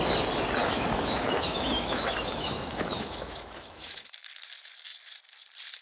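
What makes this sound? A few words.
footsteps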